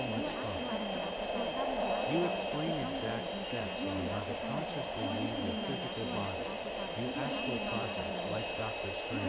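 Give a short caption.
Ambient meditation soundscape of tinkling wind chimes over a steady drone, with a faint, barely audible voice murmuring underneath, as in a subliminal affirmation track.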